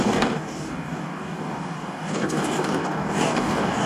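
MST MTX-1 RC monster truck crawling over rocks on its Dynamite 3000kV electric motor: the drivetrain works in short bursts, once at the start and again for about a second in the middle, with mechanical whirring and creaking as it climbs.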